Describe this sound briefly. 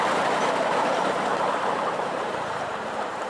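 7¼-inch gauge miniature railway train rolling away along the track.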